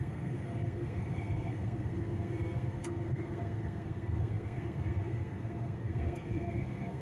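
Heavy truck under way: steady engine and road rumble with a few constant tones over it.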